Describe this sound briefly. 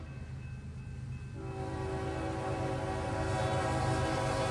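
BNSF diesel locomotives on an empty grain train sound their horn in a series of long blasts at the grade crossing over a steadily rising engine rumble.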